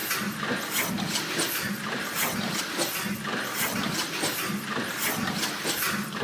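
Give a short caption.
Steam-driven Ingersoll Rand air compressor running steadily.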